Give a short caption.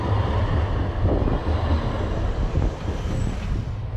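Edinburgh's CAF Urbos 3 trams running past at close range on street track.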